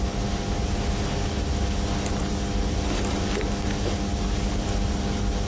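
Steady low electrical hum and hiss, with a faint soft swish about halfway through from an ink-loaded calligraphy brush stroking across xuan paper.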